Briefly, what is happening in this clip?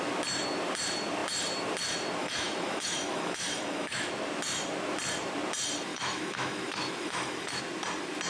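Hammer blows on a white-hot iron anvil block being forge-welded: a fast, even run of ringing metal-on-metal strikes.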